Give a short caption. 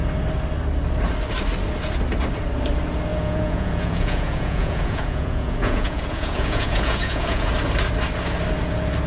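Excavator's diesel engine running under load, heard from inside the cab, with a steady whine over it. Wood framing and siding crack and crunch again and again as the arm tears into the house and drops the debris.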